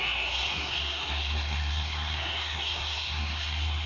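Small electric detailing polisher with a small foam pad running against a plastic tail-light lens, buffing out micro scratches. Its whine rises over about the first second as it spins up, then holds steady over a low hum.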